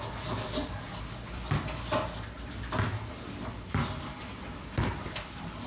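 A basketball bouncing on a concrete court: seven bounces at uneven intervals, roughly a second apart, each a low thud with a short ring, the loudest toward the end.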